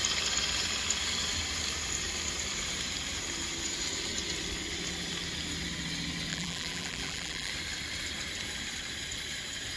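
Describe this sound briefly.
Regner Class A Climax live-steam garden locomotive running along the track, with the steady hiss of its steam and the clatter of its geared running gear.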